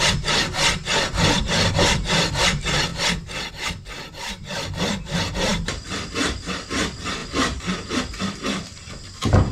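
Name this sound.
hand saw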